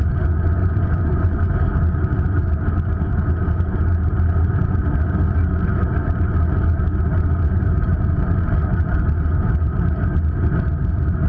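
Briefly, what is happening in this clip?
Steady low rumble of riding noise, wind and road vibration, picked up by an action camera mounted low on a bicycle moving along a city street.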